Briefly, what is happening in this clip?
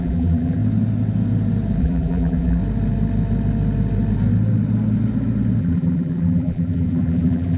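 Diesel engine of a Cat mini excavator running steadily and loud while the machine lifts a steel frame.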